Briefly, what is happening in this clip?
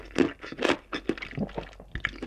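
Close-miked biting and chewing of food, with wet, crunchy mouth sounds.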